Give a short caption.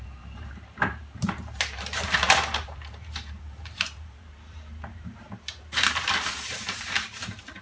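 Kraft-paper pattern pieces rustling and crinkling as they are handled and lifted, with scattered light clicks and taps.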